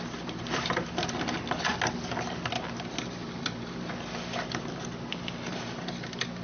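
Light plastic clicks and taps from handling an assembled Bandai HG Zowart Heavy model kit, its parts and joints knocking as it is turned and posed. The clicks are scattered and irregular, the sharpest about two seconds in, over a faint low hum.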